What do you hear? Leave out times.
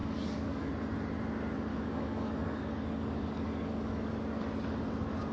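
Steady low mechanical hum with a held droning tone, like a motor or engine running.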